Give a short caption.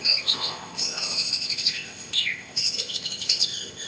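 Orange-bellied leafbird singing a rapid, varied string of high chirps, trills and whistles.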